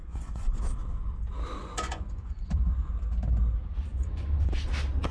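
Low rumble with a few scattered light clicks and knocks, the sharpest about one and a half seconds in and a couple near the end.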